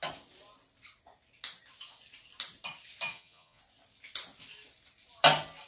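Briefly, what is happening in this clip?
Metal chopsticks, spoon and kitchen scissors clinking and tapping against a stainless steel bowl and tray in irregular, sharp clinks.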